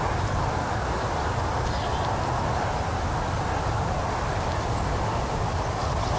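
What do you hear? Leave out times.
Steady open-air background noise: a constant low rumble under an even hiss, with a few faint high chirps from small birds.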